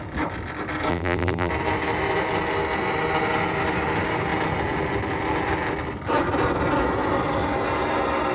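Carolift 6900 crane's electric motor running steadily with a hum, driving the arm in. It stops for a moment about five and a half seconds in, then runs on.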